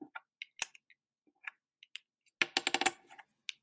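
Small plastic counting discs clicking as they are set into a plastic five-frame tray, a few separate clicks and then a quick cluster of clicks about two and a half seconds in.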